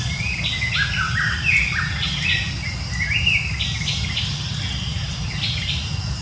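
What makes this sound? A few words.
birds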